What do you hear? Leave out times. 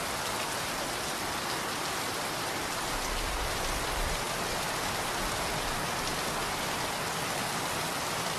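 Heavy downpour: steady rain hitting the ground and a roof, with water pouring off the roof edge.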